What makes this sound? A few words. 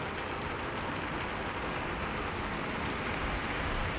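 rain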